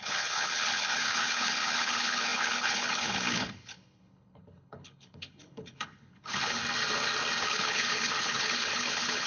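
Milwaukee cordless ratchet running the new standoff studs of a fuel pump driver module kit into the threaded holes of the truck's frame cross member. It makes two steady runs of about three and a half seconds, one per stud, with a few light clicks between them, and the first run slows just before it stops.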